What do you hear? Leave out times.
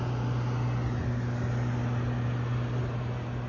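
Liebherr R 976 crawler excavator's diesel engine running steadily under digging and loading load.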